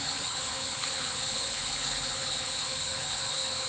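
JY019 toy quadcopter's propeller motors whining steadily as it hovers, several steady pitches held at an even level.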